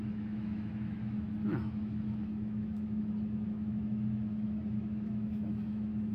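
A steady machine hum at one constant pitch over a low rumble, with a short falling chirp about two seconds in.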